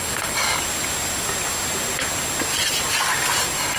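Wooden spatula knocking and scraping against a metal tray as rice is spooned out: several sharp clicks with short stretches of scraping between them.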